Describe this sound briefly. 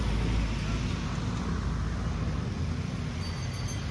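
Street traffic: motor vehicles running and passing close by.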